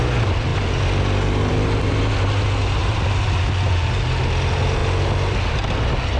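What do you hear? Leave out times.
Motorcycle engine running under way, with a heavy low rumble and wind and road rush from an onboard microphone.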